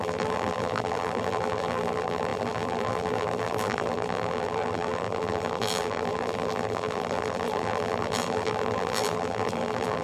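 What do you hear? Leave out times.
A steady mechanical hum with a held mid-pitched tone, broken by several short, light clinks, typical of cookware or utensils being handled.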